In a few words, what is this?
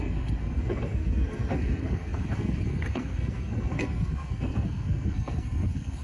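electric train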